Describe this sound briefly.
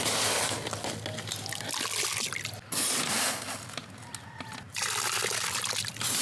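Coconut milk sloshing and splashing in a steel bowl as crumbled jaggery is stirred into it with a spoon, in irregular bursts.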